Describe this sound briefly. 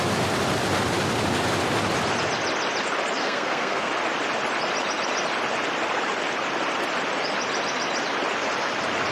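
Rushing water of waterfalls and a mountain stream over rocks, a steady rush.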